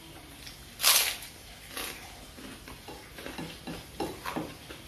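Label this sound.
cracker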